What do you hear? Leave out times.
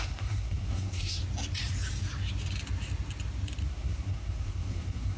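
A page of a glossy photo book being turned by hand.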